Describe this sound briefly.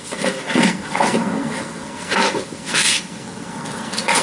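Scattered clicks and knocks from a can of spray mount adhesive being handled and its nozzle pressed.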